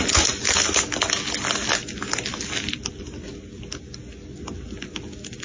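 Shrimp frying in hot oil in a pan, the oil crackling and spitting in quick irregular pops. The pops are dense at first and thin out to a few scattered ones by about two and a half seconds in.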